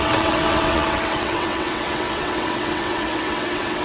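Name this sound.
radiator fan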